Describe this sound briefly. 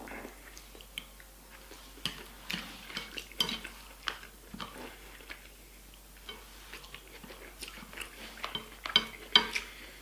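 Wooden chopsticks clicking and scraping against a plate while picking up rice, with chewing between.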